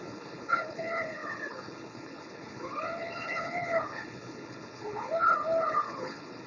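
House cat yowling three times in a hostile standoff with another cat: drawn-out warning howls, each about a second long, arching up and down in pitch.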